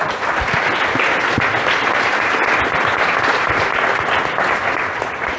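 Audience applauding, beginning at once and dying away near the end.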